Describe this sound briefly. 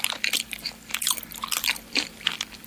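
Close-up chewing of donut.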